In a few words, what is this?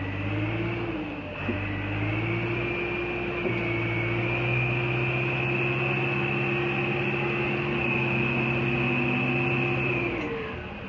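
telehandler engine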